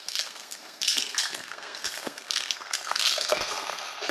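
Aerosol spray-paint can being shaken, its mixing ball rattling in quick runs of clicks, with bursts of hiss.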